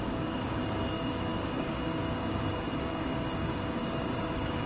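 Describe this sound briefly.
Steady mechanical hum of a photolithography exposure machine and lab ventilation, with a few constant whining tones, as the exposed sample is ejected.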